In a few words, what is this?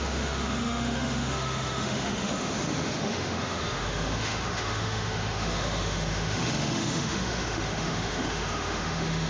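wheel loader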